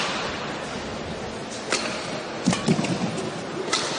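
Badminton rackets striking the shuttlecock in a rally: a sharp crack at the start, the loudest, likely the serve, then further hits spaced about a second apart through the middle, over a quiet hall.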